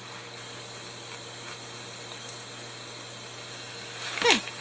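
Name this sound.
room tone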